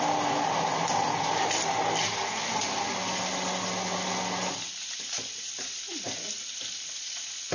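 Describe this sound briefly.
Immersion blender running in four long bursts with brief pauses between them, its motor pitch shifting from one run to the next as it purées tomatoes with ice.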